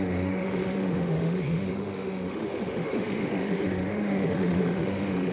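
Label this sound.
vacuum cleaner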